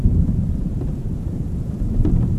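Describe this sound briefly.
Thunderstorm.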